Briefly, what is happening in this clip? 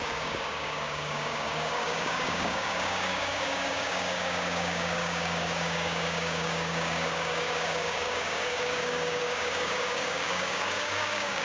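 Vintage fire engine driving by, its engine note rising and falling as it pulls up the slope.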